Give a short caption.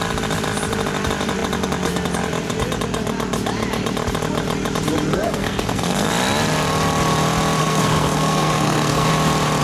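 Moki 2.10 two-stroke glow model-aircraft engine running on a test bench during its break-in, a steady high buzz.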